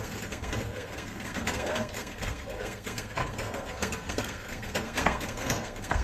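Bare feet landing on an exercise mat during jumping lunges: a series of dull, irregular thuds about once a second.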